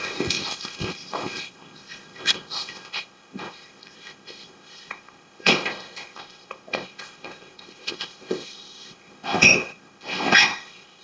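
Scattered light clicks, knocks and rustling of things being handled in a small room, with two louder clattering knocks near the end.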